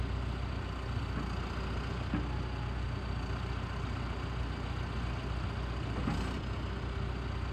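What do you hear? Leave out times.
A John Deere 310K backhoe loader's diesel engine runs steadily while the backhoe boom and bucket are worked hydraulically.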